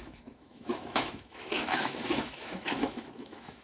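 Gift-wrapping paper rustling, crinkling and tearing in irregular bursts as a wrapped cardboard box is unwrapped by hand.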